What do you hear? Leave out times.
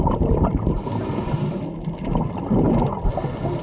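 Underwater sound of scuba exhalation bubbles gurgling and rushing in uneven surges, heard through the camera's housing.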